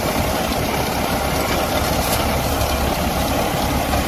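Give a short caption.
Tractor diesel engine running steadily under load while its front-mounted reaper-binder cuts and bundles standing wheat.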